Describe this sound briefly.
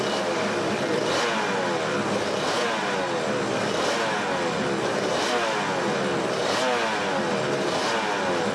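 Race motorcycle engines being revved in repeated throttle blips.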